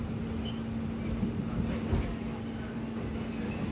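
R46 subway car running, heard from inside the car: a steady rumble with a steady low hum, and a couple of brief knocks about one and a half and two seconds in.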